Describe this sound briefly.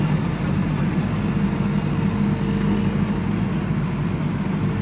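A steady low engine-like drone with a faint higher hum above it, unchanging in level.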